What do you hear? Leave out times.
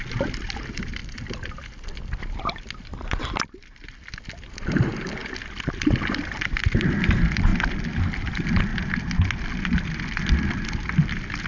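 Underwater sound picked up through a GoPro's waterproof housing while snorkeling.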